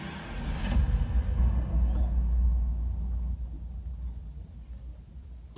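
Deep bass rumble from a film soundtrack played over cinema speakers. It swells up about half a second in, holds strong for a couple of seconds, then slowly fades away.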